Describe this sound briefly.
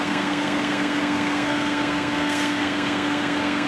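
Machinery of an HDPE pipe extrusion line running.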